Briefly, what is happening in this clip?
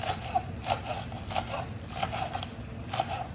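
A kitchen knife chopping green onions on a plastic cutting board.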